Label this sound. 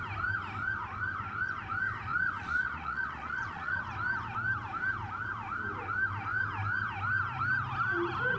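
siren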